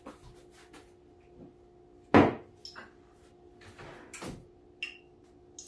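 Kitchen handling noises: scattered knocks and clatter of dishes and utensils being set down and moved, with one louder knock about two seconds in, over a faint steady hum.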